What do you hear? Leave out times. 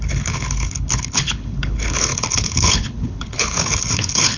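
Dry soap being cut and crushed: a string of irregular crisp cracks and crunches.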